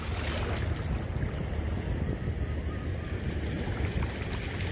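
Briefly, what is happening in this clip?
Small waves washing in over a shallow sandy shore: a steady surf noise that grows gradually louder.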